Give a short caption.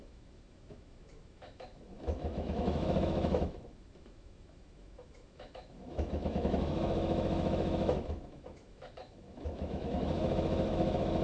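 Janome sewing machine stitching in short bursts.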